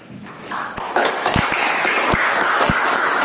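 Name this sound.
applause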